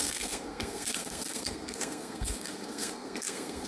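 Clear plastic protective film on a diamond painting canvas crinkling and crackling in irregular strokes as hands rub it flat, pushing out the air bubbles trapped between the film and the canvas.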